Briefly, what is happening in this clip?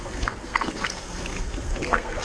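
Sea kayak paddling: irregular paddle splashes, drips and water lapping at the hull, over a steady low wash of water and light wind.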